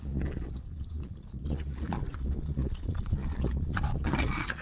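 Wind rumbling on the microphone, with scattered clicks and scratches of live blue crabs shifting and scraping against each other and the cooler walls, and a denser patch of crackling about four seconds in.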